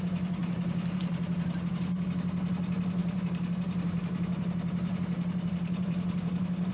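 A yacht's engine running steadily at low speed, a constant pulsing hum.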